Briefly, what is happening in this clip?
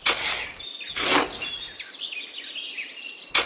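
A small hand trowel scraping and scooping damp sand in repeated short strokes, with birds chirping.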